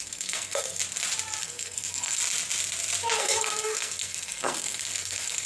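Dosa batter sizzling on a hot plain (not non-stick) tawa as oil is spooned around it, with a few light clicks of the spoon against the griddle.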